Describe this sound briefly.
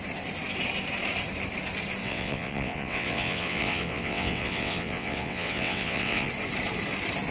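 Vertical form-fill-seal packaging machine with a thermal transfer overprinter running at production speed: a steady mechanical noise with a constant low hum.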